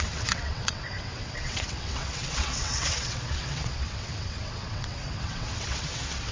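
Forest ambience: a thin, steady insect drone over a low rumble, with three sharp clicks in the first second and a brief rustle about two and a half seconds in.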